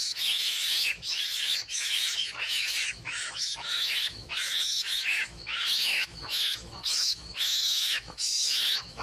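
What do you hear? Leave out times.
Loud recorded mongoose (garangan) calls played as a hunting lure.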